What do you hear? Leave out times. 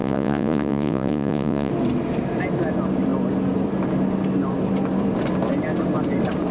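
Excavator's diesel engine running steadily with an even drone as the machine travels along the road.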